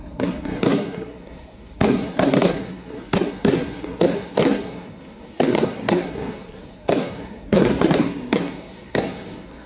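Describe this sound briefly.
Fireworks display.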